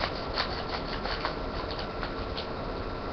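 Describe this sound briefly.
Plastic ratcheting film developing reel being twisted back and forth to wind 35mm film onto its spiral.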